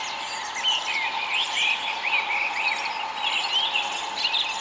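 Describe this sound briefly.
Eurasian beaver gnawing bark off a stick: a fast, irregular run of small crisp scraping crackles from its incisors, over a steady faint drone.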